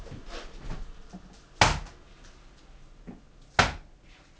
Minced meat preparation for burgers, cooking, kitchen chores
cooking, meat, minced, preparation, stressed